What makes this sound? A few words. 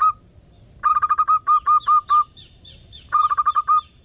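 zebra dove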